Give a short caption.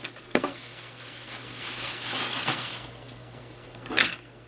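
Thin plastic bag crinkling and rustling continuously as hands untie and pull it off a pair of headphones.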